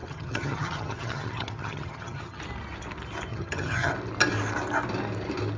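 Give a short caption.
Metal spatula scraping and stirring thick, bubbling spiced masala in an aluminium kadai, with irregular clicks and scrapes of metal on metal.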